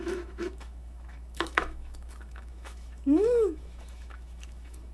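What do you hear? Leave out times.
Close-miked mouth sounds of chewing a mouthful of food, with many small wet clicks and smacks throughout.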